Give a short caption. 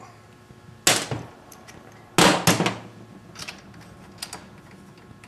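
Metallic clanks and clicks from bolts being taken out of a Tecumseh TVS105 lawn mower engine's sheet-metal shroud.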